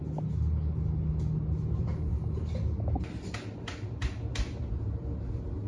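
Steady low background hum with a handful of light clicks or taps in the middle.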